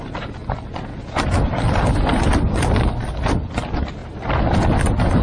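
Wind gusting against the fabric of a Tipik-tentes Aston tent, the fabric flapping and snapping over a low rumble of wind. The gusts pick up about a second in and again about four seconds in.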